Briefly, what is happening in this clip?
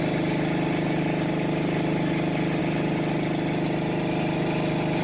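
Generator set's engine started with a key.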